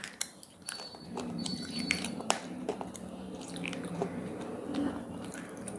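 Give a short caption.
Big square pieces of slate bitten and chewed: many sharp, brittle crunches one after another.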